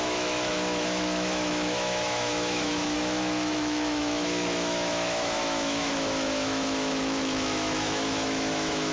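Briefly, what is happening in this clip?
Garden tractor engine revving up and held at high revs under load while pulling a weight-transfer sled.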